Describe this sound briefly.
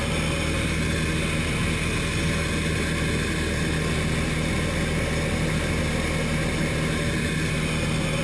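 Turner T40 light aircraft's piston engine and propeller running steadily at one constant pitch in cruise flight, heard from inside the cockpit.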